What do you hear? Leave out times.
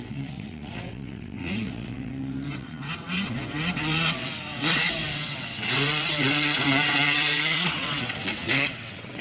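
Motocross dirt bike engines revving hard, the pitch climbing and dropping again and again with throttle and gear changes.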